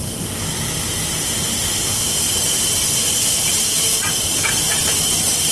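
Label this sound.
pneumatic tool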